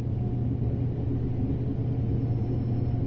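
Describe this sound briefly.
Combine harvester shelling corn, heard from inside the cab.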